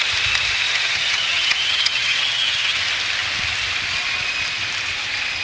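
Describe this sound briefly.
Concert crowd on an audience tape applauding, with shrill whistles above the clapping, gradually dying down.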